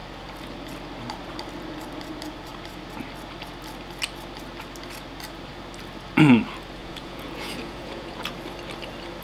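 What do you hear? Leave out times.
Chopsticks clinking and scraping against a ceramic rice bowl as food is stirred and scooped.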